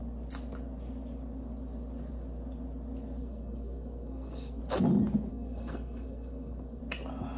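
A loud, low, croaking burp about five seconds in, over a steady low hum, with a couple of faint small clicks.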